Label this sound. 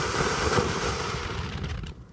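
firework fountain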